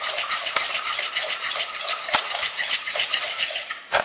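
A whisk stirring thick pancake batter of flour and half the milk in a mixing bowl. The strokes are quick, even and scraping, with a few sharp taps against the bowl, and they fade near the end into a single sharp knock.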